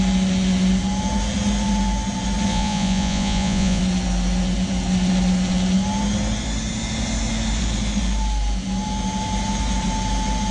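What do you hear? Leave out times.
Flexible-shaft rotary tool running steadily with a sanding drum held against a revolver grip, sanding down the hardened epoxy filler in a chipped spot. It gives a steady whine whose pitch dips and rises slightly a few times.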